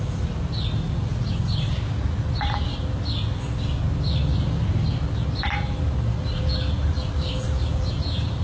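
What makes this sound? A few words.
dumbbells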